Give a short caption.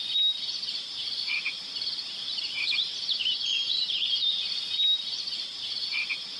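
Chorus of small frogs calling: dense high-pitched chirping and trilling with short regular calls beneath.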